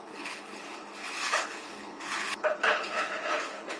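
A knife sawing through a toasted bread sandwich on a wooden board, the crisp crust rasping in several strokes, with one sharp knock near the end.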